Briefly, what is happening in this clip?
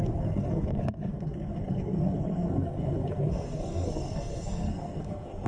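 Scuba regulator breathing picked up underwater.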